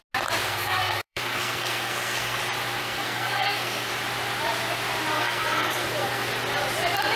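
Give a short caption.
Indistinct voices talking over a steady low hum.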